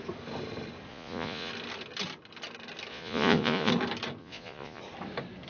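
Wind buffeting the microphone aboard a small boat, with clusters of knocks and clatters about one and a half seconds in and again around the middle.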